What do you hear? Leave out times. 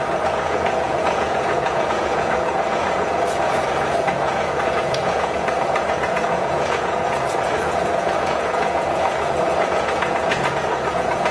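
Electric meat grinder running steadily, its auger grinding chocolate wafers and pressing them out through the cutting plate.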